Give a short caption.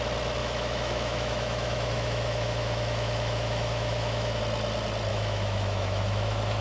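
1966 Farmall 656 tractor's International 4.3-litre six-cylinder gas engine running steadily.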